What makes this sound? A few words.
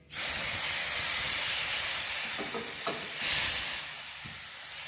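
frying fish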